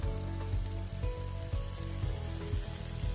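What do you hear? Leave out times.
Beef steaks, sliced red onions and butter frying in a metal baking tray on a portable butane stove: a steady sizzle.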